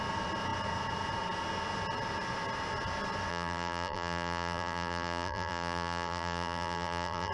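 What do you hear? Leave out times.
Metal lathe turning an alloy wheel under a carbide boring-bar cut in its centre bore.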